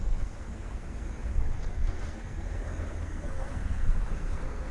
Gravação feita as 11h, com um Tascam iM2 e iphone. Recorded using a Tascam Im2 and iphone.
Campinas - SP, Brazil, 17 June 2015